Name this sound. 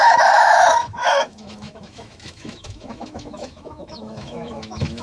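rooster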